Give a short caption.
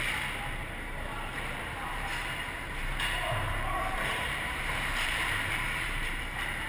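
Ice hockey rink sound during play: skate blades scraping the ice and a few sharp knocks of sticks and puck, with faint distant shouts, opening with a brief high-pitched tone.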